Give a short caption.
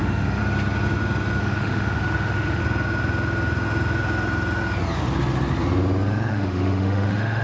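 Military armoured vehicles, tracked tanks and wheeled carriers, driving past with their engines running loud and steady under a high whine.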